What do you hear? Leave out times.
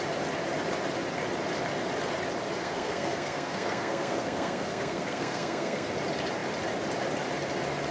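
Steady sizzling of vegetables frying in hot oil in a pan, an even hiss with no breaks.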